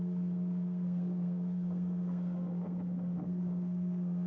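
Motorboat engine running at a steady speed, a constant low hum with evenly spaced overtones, as the boat moves across open water.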